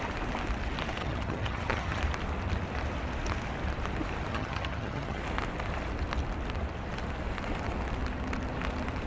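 Heavy rain falling, a steady hiss with scattered drop ticks, while strong wind rumbles against the microphone.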